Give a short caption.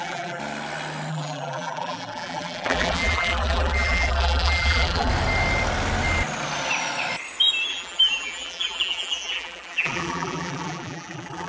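Heavy truck engine sounds in a string of short pieces that change abruptly several times.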